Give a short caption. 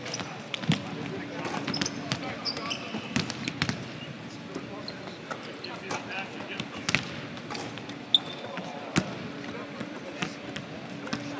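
Several basketballs bouncing and dribbling on a gym court during a team shooting practice, giving irregular, overlapping thuds. Voices talk in the background, and a steady low hum runs underneath.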